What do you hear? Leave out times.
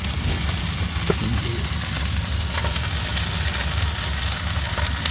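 Skinned coho salmon fillets searing in a hot cast-iron skillet: a steady sizzle with scattered small crackles, over a low steady hum.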